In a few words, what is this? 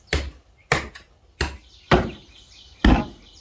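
machete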